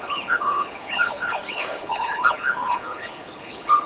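Several birds chirping and whistling outdoors, with many short, overlapping calls of differing pitch.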